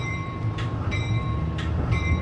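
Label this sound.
train bell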